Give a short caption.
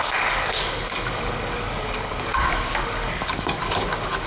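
Tool head being handled and fitted on a Creality CP-01 3D printer/engraver: scattered clicks, knocks and rattles of plastic and metal parts.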